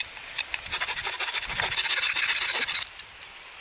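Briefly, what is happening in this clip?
A blade cutting into a green wooden stick.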